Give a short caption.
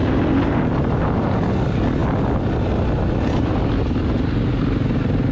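Dirt bike engine running under load as the bike is ridden, its pitch rising and falling again and again with the throttle.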